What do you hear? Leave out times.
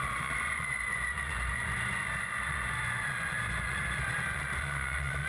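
Snowmobile engine running hard at speed, a steady loud drone with a high whine that slowly sinks and climbs in pitch as the revs change.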